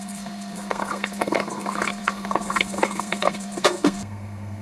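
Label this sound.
screwdriver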